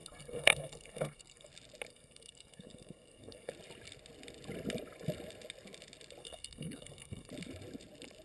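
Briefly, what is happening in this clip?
Muffled underwater sound picked up by a submerged camera: a low steady wash of water.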